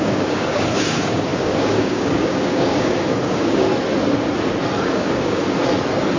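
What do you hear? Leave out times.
Steady rumbling background noise.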